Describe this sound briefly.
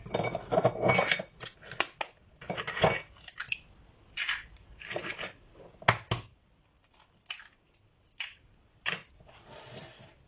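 Three eggs cracked one at a time into a glass bowl: sharp taps of shell against the glass rim, the crunch of shell breaking, and clinks and knocks of the glass bowl on the counter.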